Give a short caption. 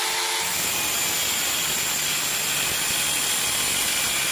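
Angle grinder with a thin cut-off disc running at speed and cutting into truck leaf-spring steel: a steady high whine over harsh grinding noise.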